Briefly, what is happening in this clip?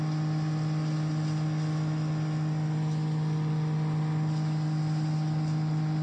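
Vermeer CPX 9000 bale processor grinding cornstalks and blowing them out, driven by a John Deere 6125R tractor: a loud, steady drone with one strong low hum that holds unchanged throughout.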